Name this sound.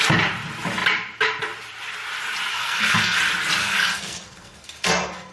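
hose spray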